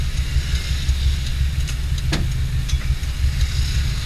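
A vehicle's engine running steadily, a low rumble heard from inside the cab, with a single sharp click a little past halfway.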